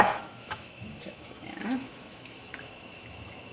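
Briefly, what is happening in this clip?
Kitchen utensils and cookware knocking at the stove.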